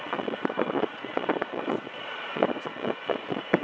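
Boeing 727-200F freighter's Pratt & Whitney JT8D jet engines running at taxi, a steady distant whine. Irregular short thumps and crackles sit over it throughout.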